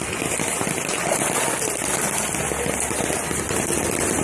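Heavy rain falling on an umbrella held close to the microphone: a dense, uneven crackle of drop hits over the hiss of the downpour.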